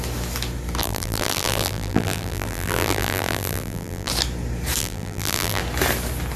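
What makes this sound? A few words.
packing material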